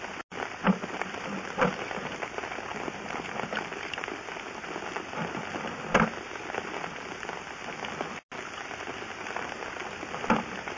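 Sewer inspection camera being pushed through a scale-crusted, corroded cast iron sewer line: a steady crackling scrape with four sharp knocks as the camera head bounces over the scale, about a half, one and a half, five and a half and ten seconds in. The sound cuts out for an instant twice.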